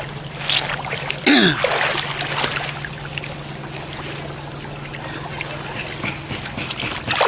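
Shallow seawater trickling and splashing around people sitting and wading in it, over a steady low hum. About a second in, a short loud voice cry falls in pitch, and a smaller sharp sound comes near the end.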